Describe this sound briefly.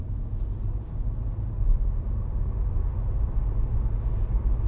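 Car pulling away and gathering speed, heard from inside the cabin: a steady low rumble of engine and tyres. Over it runs a steady high shrill of insects.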